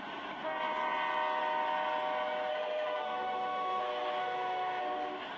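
A train horn blows one long steady chord of several tones, starting under a second in, heard on a hissy cassette tape recording. It cuts off with a click near the end.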